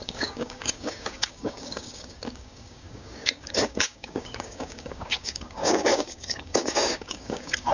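Close-miked eating of shellfish: a gloved hand pulls at the shell, then comes biting and chewing with many small wet clicks, smacks and crackles. Louder sucking sounds come around five and a half to six and a half seconds in.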